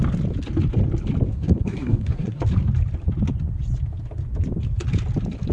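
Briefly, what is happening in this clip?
Fishing boat under way on open water, its engine and hull noise mixed with wind buffeting the microphone in uneven gusts.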